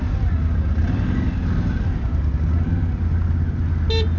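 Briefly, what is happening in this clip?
ATV engine running steadily.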